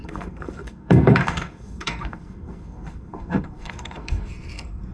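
A loud thunk about a second in, then scattered clicks and light knocks: a glass sugar dispenser and a measuring spoon being picked up and handled on a kitchen counter.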